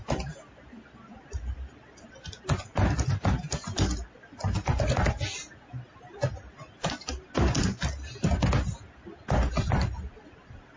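Typing on a computer keyboard: several quick runs of keystrokes with short pauses between them.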